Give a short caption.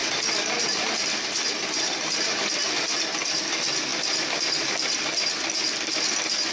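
AGS-100 air gun slug making machine running at production speed.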